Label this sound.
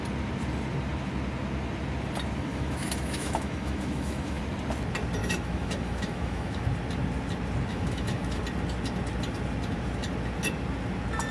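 metal tools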